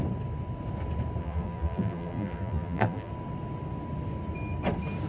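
Cabin noise inside an Iveco Daily route minibus on the move: steady engine and road rumble with a thin constant whine, and a sharp knock a little past halfway, then a lighter one near the end.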